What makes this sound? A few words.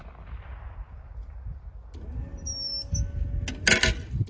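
shotgun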